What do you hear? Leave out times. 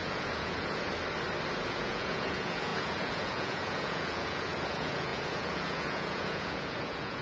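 Steady rush of heavy rain and vehicles driving through a flooded road, their tyres sloshing and churning through standing water.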